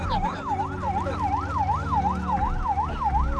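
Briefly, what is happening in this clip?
Emergency vehicle siren in a fast yelp.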